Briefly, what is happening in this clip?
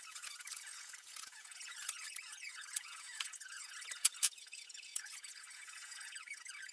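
Power saw with a narrow blade cutting white plastic channel-letter strip.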